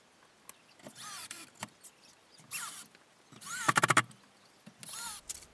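Cordless drill running in four short bursts, its motor whine rising and falling in pitch each time, with a few clicks between bursts; the third burst, about three and a half seconds in, is the loudest. This is typical of driving screws to mount a shower valve into wall framing.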